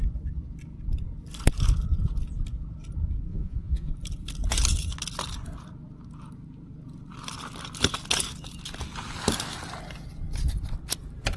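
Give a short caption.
A caught barramundi being landed and handled: irregular bursts of rattling, clattering and splashing from the fish and the lure's hooks, over a steady low hum.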